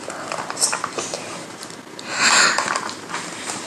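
Plastic toy capsule being peeled open by hand: scratchy rustling and small clicks as the sticker seal strip along its seam is pulled away, with a louder tearing swish about two and a half seconds in.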